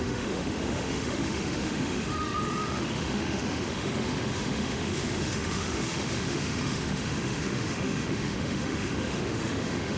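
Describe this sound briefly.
Freight train cars (centerbeam lumber flatcars, covered hoppers and tank cars) rolling steadily past close by, steel wheels clattering over the rail joints.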